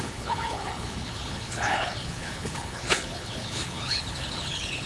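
Birds chirping a few times, with a short rapid trill about four seconds in, over a steady low rumble of background noise. A single sharp click comes about three seconds in.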